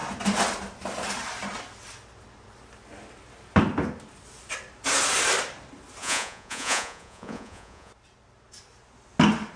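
Notched trowel scooping tile mortar from a plastic bucket and scraping it across the hearth in a series of uneven strokes, with a sharp knock about three and a half seconds in and two sharp knocks near the end.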